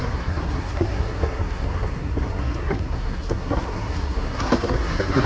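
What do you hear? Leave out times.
Wind buffeting the microphone on a small boat on the water, a steady low rumble, with scattered light knocks and clicks throughout.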